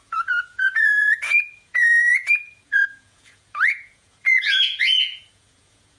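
Cockatiel whistling a short tune: clear notes stepping up in pitch one after another, then a few quick upward-sliding whistles before it stops about five and a half seconds in.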